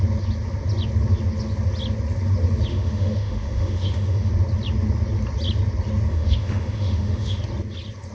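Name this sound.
frying pan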